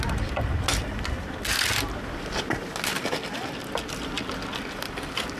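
Scissors snipping through white plastic ties on a bamboo-slat wall: a series of sharp, irregular snips, with a brief rustle about one and a half seconds in.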